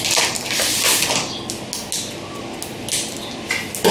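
Plastic packaging crinkling and rustling in short irregular bursts with light clicks as a roll of phyllo pastry is slid out of its plastic tray. A louder rustle and knock comes near the end as the roll is set down on a wooden board.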